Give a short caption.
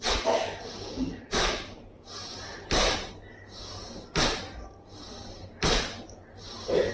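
A person's sharp, forceful breaths through the nose during pranayama breathing practice.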